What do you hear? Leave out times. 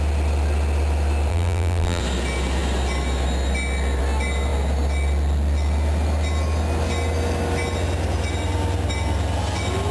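Long Island Rail Road diesel locomotive passing close at low speed, hauling C3 bilevel coaches, its engine a loud, steady low hum over rolling-stock noise.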